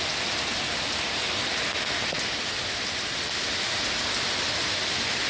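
Heavy rain pouring down in a steady hiss, with a few sharp ticks, the loudest about two seconds in.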